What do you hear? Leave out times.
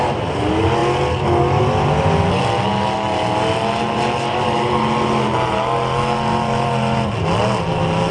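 Several demolition derby cars' engines revving hard over and over, their rises in pitch overlapping one another as the cars ram and push in the mud.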